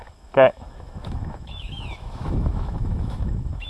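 Footsteps and brush rustling as a person walks through thick young conifer and brush cover, heavier in the second half. A faint high chirp falling in pitch comes twice, about two seconds apart.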